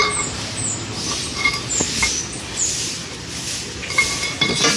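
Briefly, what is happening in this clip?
Galvanized iron water pipes clinking and ringing against each other as they are handled and set down on concrete.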